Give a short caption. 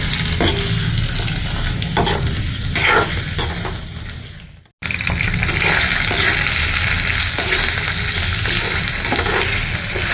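Mutton pieces sizzling as they fry in hot oil in a metal karahi.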